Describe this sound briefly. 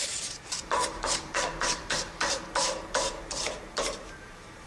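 Steel ball peen hammer head being hand-sanded with fine P800 sandpaper.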